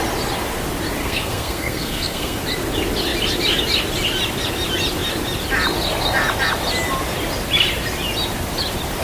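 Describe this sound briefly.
Birds chirping and calling in a continuous chatter of short notes.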